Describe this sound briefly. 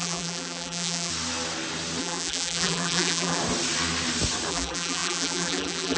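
Pressure washer spraying the bare sheet-metal floor pan of a stripped car body: a steady motor hum under the hiss of the water jet on the metal, swelling a little as the wand moves.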